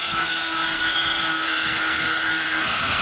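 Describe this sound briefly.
Angle grinder with a thin cut-off disc cutting through steel square tubing, a steady, loud, high-pitched grinding.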